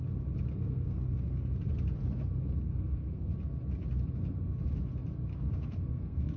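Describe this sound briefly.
Scania DC13 inline-six diesel of a Scania K400 coach heard from inside the cabin while driving, a steady low drone.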